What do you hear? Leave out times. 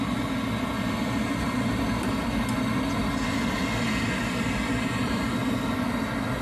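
Viessmann combi boiler starting on a heating demand with its gas supply turned off, so it cannot fire.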